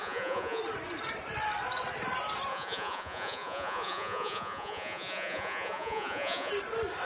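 A basketball being dribbled on a hardwood court, with short sneaker squeaks, over the steady noise of an arena crowd.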